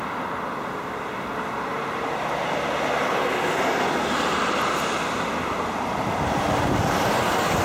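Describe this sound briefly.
Road traffic passing, with gusts of wind rumbling on the microphone.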